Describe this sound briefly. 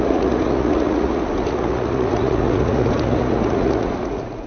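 Airbus A380 jet engines rumbling steadily as the airliner climbs away after takeoff.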